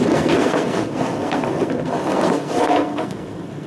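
Crinkling and rustling of a shiny plastic tote bag and packaging being pulled out of a cardboard box, in irregular crackles that die down in the last second.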